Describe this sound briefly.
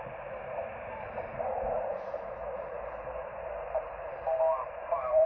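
Yaesu FT-817 HF transceiver's speaker receiving the 40 metre sideband: a steady band-limited hiss of band noise.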